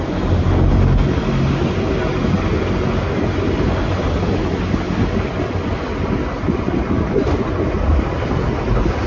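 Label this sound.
car horn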